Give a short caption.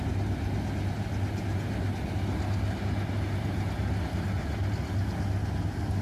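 Punni combine harvester's large engine running steadily under load as it cuts wheat and makes straw chaff, a continuous low hum with machinery noise over it.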